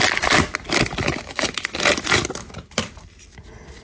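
Foil Pokémon booster pack wrapper being torn open and crinkled in the hands. The crackling is dense for about the first second, then thins out and dies away about three seconds in.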